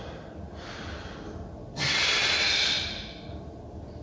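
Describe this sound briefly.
A man breathing hard while tensing his muscles in bodybuilding poses: about seven forceful breaths.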